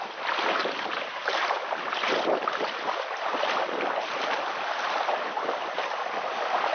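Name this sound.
water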